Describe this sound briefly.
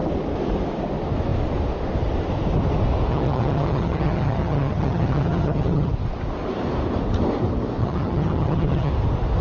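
Wind buffeting the microphone over a steady wash of sea surf.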